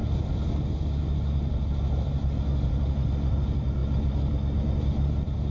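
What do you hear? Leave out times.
Heavy wind roar on a motorcycle-mounted camera while riding at road speed, with the motorcycle's engine running underneath as a steady low rumble.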